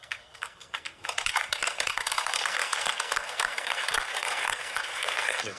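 A crowd of children clapping, starting about a second in, with some sharp claps standing out from the rest, and voices mixed in.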